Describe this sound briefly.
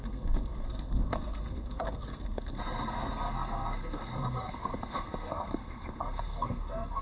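Car driving slowly, heard from inside the cabin: a steady low engine and road rumble.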